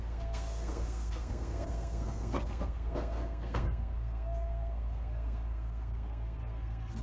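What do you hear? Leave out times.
Hankyu 8000 series electric train heard from inside the car, a steady low rumble of running noise.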